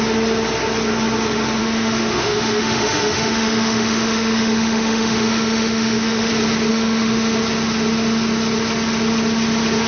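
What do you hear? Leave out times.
Scania 113H truck running at a steady speed with its drive wheels turning on the rollers of a tachograph calibration bench. It makes a steady droning hum that does not rise or fall.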